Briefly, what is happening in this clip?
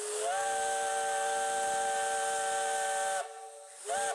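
Steam chime whistles on a manifold blowing loud, steady multi-note chords.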